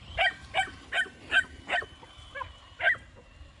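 A puppy giving a quick run of short, high yips and barks, about seven of them, stopping near the end.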